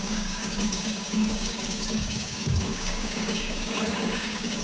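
E10 petrol pouring from a plastic fuel can through a flexible spout into a plastic container, a steady stream of liquid. One sharp knock about two and a half seconds in.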